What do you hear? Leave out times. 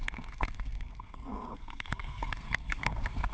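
Wind and water rushing past a GoPro mounted on a windsurf rig as the board skims fast over choppy water and throws up spray.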